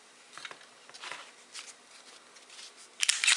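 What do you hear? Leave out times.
Clicks and clacks from handling a Glock 19 pistol and its hard plastic case.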